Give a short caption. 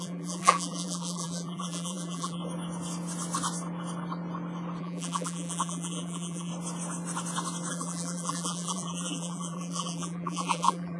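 Felt-tip pen scratching faintly on sketchbook paper in short strokes as black areas are inked in.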